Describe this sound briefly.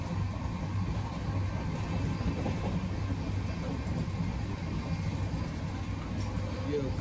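Passenger train running, heard inside the carriage as a steady low rumble.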